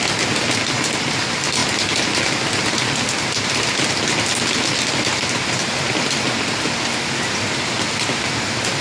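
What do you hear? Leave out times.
Heavy rain falling steadily, a dense hiss with many sharp individual drop hits as the rain lands and splashes on a porch railing.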